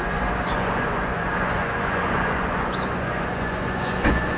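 Steady low background hum outdoors, with a few faint, short, high bird chirps and a single sharp knock about four seconds in.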